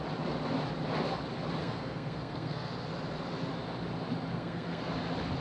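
Wind buffeting the microphone and water lapping at the dock, over a low steady hum.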